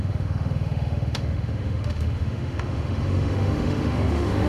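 Low, steady rumble of a motor vehicle's engine running, growing a little louder toward the end, with two sharp clicks in the middle.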